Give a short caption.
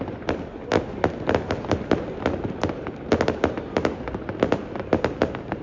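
Fireworks display.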